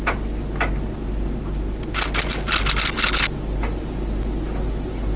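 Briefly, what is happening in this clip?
Laptop keyboard typing.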